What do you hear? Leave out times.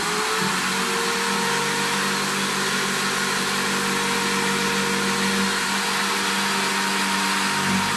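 Corded electric drill boring holes in a black plastic plant pot.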